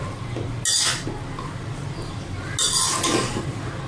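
A metal spoon stirring fried rice in a metal pan, scraping and clanking against the pan twice, about a second in and again near three seconds.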